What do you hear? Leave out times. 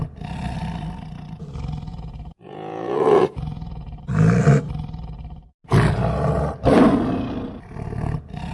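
Tigers roaring and growling in a series of loud, irregular calls.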